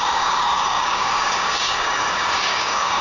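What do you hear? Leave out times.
Electric heat gun blowing steadily, a constant hissing rush of hot air used to warm the extruded decal letters and soften their double-sided adhesive tape.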